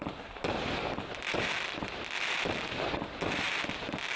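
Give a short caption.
Lesli Bürgermeister firework battery firing.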